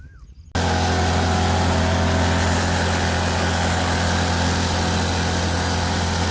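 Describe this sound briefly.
Small air-cooled petrol engine driving a miniature threshing machine, running at a steady speed with an even, unchanging tone.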